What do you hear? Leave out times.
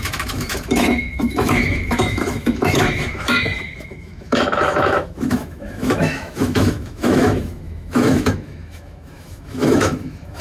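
Irregular metallic clanks, knocks and scrapes as an old boiler's cast-iron sectional heat exchanger is worked apart by hand.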